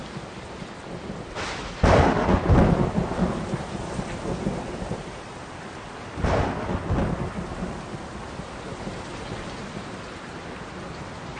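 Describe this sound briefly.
Thunderstorm.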